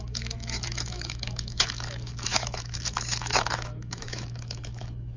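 Foil wrapper of a trading-card pack crinkling and crackling in the hands as it is worked open, with a few sharper crackles; the crinkling stops about a second before the end.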